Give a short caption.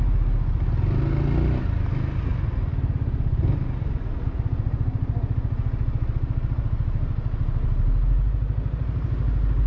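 Yamaha XSR125's single-cylinder four-stroke engine running steadily while riding.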